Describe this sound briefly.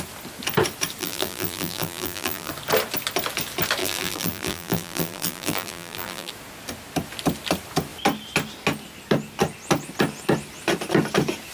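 Hand tool chipping at a carved earthen wall.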